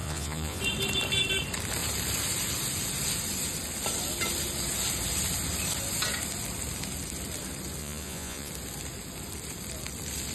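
Chopped vegetables sizzling in a hot wok as a steel ladle stirs and tosses them, with a few clinks and scrapes of the ladle against the wok, over a steady low rumble.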